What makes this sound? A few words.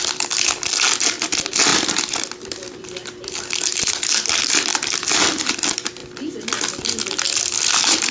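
foil wrapper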